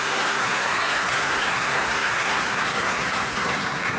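A large seated audience applauding steadily.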